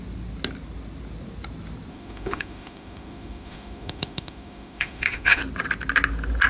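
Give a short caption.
Plastic slime containers handled and opened by hand: light scraping and knocking.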